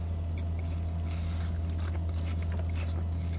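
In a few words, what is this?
car engine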